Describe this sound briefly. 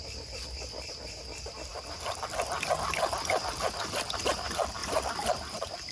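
Crickets chirping steadily. Blended fruit juice pours and trickles through a mesh strainer into a steel bowl.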